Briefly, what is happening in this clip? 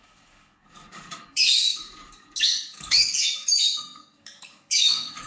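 Peach-faced lovebirds giving loud, shrill chirping calls in quick clusters, with short pauses between the runs.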